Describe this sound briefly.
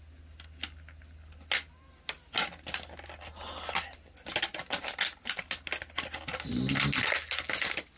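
Plastic packaging crinkling and rustling as it is handled, with scattered sharp clicks and taps.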